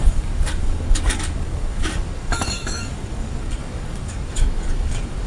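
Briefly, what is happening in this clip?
Scattered light clicks and metallic clinks as the exhaust backbox and its mountings are handled by hand under the rear bumper.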